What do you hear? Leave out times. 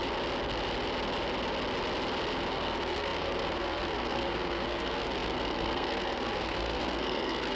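Motorcycle engine running steadily at cruising speed, loud and unchanging, mixed with wind rush from riding.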